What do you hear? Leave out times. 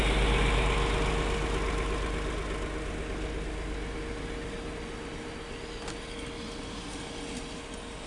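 Passenger train passing through a station without stopping.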